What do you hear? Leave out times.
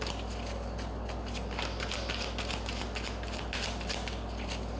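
A deck of tarot cards being shuffled by hand: a continuous run of light, irregular card clicks and flutters.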